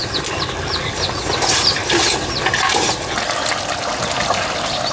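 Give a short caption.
Chickens clucking.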